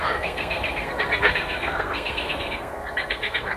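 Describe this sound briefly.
Night-time chorus of chirping insects in a maize field, crickets or bush-crickets giving rapid trains of high pulses in overlapping groups.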